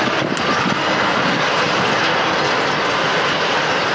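Steady rumble and rush of a freight train rolling past close by, the wheels of double-stack container cars on the rails, with a few sharp clicks about half a second in.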